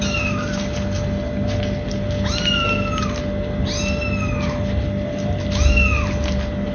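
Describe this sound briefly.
Four-week-old kitten meowing over and over.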